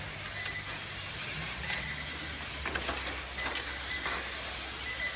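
Small radio-controlled model cars driving on a smooth indoor court floor: motors whining as their pitch rises and falls, with a few short sharp clicks or tyre squeaks, over a steady low hum.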